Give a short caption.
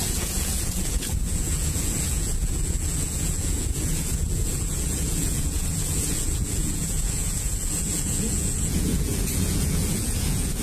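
Wind buffeting the microphone: a steady low rumbling rush.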